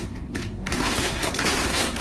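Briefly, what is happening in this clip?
Soft rustling and crinkling made of a dense run of small clicks, with brief pauses: close handling noise.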